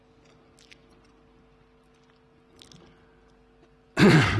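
A pause in a man's speech into a podium microphone: low steady room hum with a few faint small clicks, then, near the end, one loud short burst of his voice.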